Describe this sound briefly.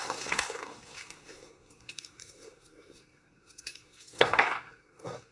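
Dry, brittle crumbled soap pieces dusted with starch, crunched and crackled as fingers crush and rake through the pile. It comes in irregular crinkly bursts with short pauses.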